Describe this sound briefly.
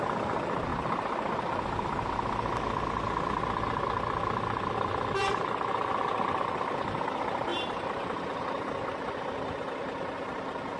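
Scania R490 truck's straight-six diesel engine idling steadily.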